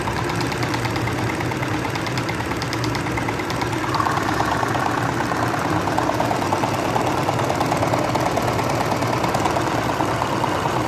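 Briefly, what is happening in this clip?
Small brushed DC motor turning a bent-wire crankshaft that drives two syringe plungers back and forth, running with a steady fast rattle and whir.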